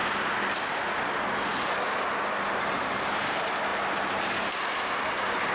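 Steady ice-rink noise during an ice hockey game, with a constant low hum and a few brief high scrapes such as skates on the ice.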